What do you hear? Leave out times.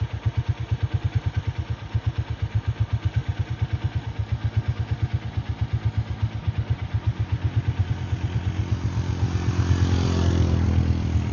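Motorcycle engine idling with a steady, fast, even putter.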